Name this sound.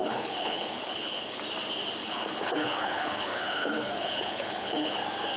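insects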